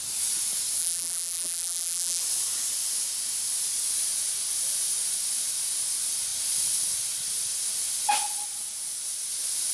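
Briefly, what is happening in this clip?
Steam tank locomotive No. 1310 hissing loudly as steam blows from low down at its cylinders, the open drain cocks of a locomotive setting off.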